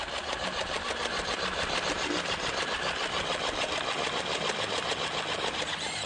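Scale RC rock crawler's electric motor and geared drivetrain whirring steadily as it creeps up a rock face under load, with a fast, even rattle.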